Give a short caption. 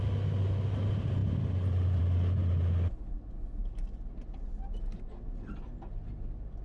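Toyota LandCruiser 200 Series V8 engine working under load up a steep sandy track.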